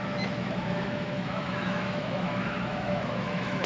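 Steady hum of a large indoor hall with faint voices, then one sharp clack of a longsword strike near the end, as the fencers' exchange lands a hit.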